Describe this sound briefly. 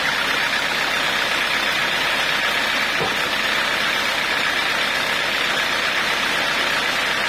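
Band sawmill running steadily while no cut is being made: an even mechanical whirring with a faint steady hum.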